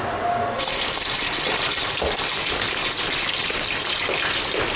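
Kitchen sink tap running steadily into the basin, with small clinks and knocks of things being handled in the sink.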